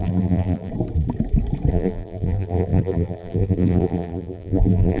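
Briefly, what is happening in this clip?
A scuba diver's regulator breathing, heard underwater through a camera housing.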